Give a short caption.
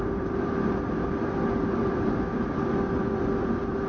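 Stationary X10 electric commuter train heard from inside the carriage: its onboard equipment hums steadily, with a few steady whining tones over a low rumble.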